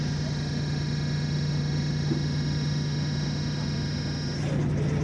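Tractor engine running steadily to power a hydraulic log splitter: a low, even drone with a thin high whine over it. The whine drops out about four seconds in, where the sound changes.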